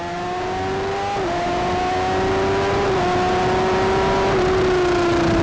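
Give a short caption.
Kawasaki ZX-10R's inline-four engine at full throttle at high speed over heavy wind noise.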